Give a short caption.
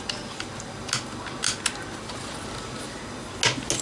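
A few faint, sharp clicks and taps of hands handling small parts inside an opened Alienware m15 R2 laptop after fitting an NVMe SSD.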